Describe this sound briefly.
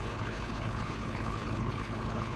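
Four-cylinder diesel engine of a generator set running steadily at an even speed, with its valve tappet clearances freshly set, being run to check that it runs smoothly.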